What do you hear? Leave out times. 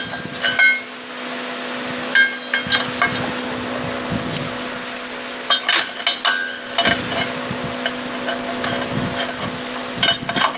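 Metal tools and parts being worked inside an engine lathe headstock gearbox: groups of sharp metallic taps and clinks that ring briefly.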